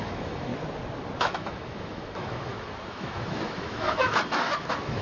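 Wind buffeting the microphone over the wash of small waves on the shore, with a few short scrapes and knocks about one and a half seconds in and again between about four and five seconds in.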